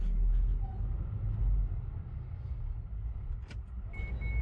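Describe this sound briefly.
Key clicking and jangling in a Kenworth T800's ignition switch as it is turned on, over a low rumble.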